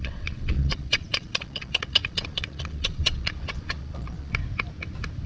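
Rapid, slightly irregular clicking or kissing sounds, about five a second, made by an eel angler to lure a rice-field eel out of its hole.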